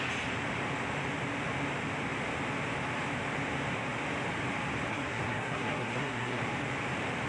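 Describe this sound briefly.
Industrial coconut chips dryer running: a loud, steady machine hum and rush of noise that holds level throughout.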